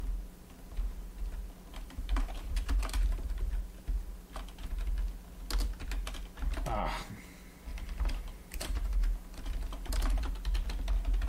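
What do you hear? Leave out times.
Typing on a computer keyboard.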